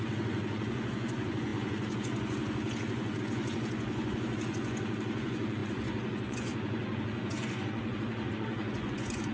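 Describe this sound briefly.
Steady low machine hum at an even level.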